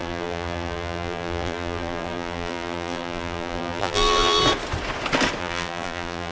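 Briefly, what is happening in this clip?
Steady road and engine noise of a moving car heard from inside.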